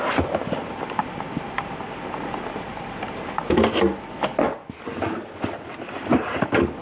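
Cardboard model-kit boxes being handled and slid against each other inside a cardboard shipping carton: soft scraping and rustling with a few sharp knocks, the loudest about three and four seconds in.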